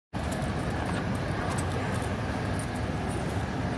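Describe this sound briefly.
Steady low rumble of vehicle engines and traffic.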